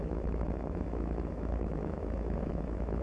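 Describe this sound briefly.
Hughes H-4 Hercules flying boat's eight Pratt & Whitney R-4360 radial engines running as it moves on the water, a deep steady rumble and drone on an old film soundtrack.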